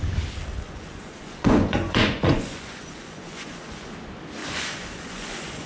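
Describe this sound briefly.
Metal knocks from an adjustable spanner tapping a new seal into a hydraulic ram's gland housing.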